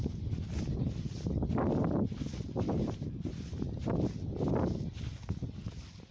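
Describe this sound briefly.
Wind buffeting a phone microphone.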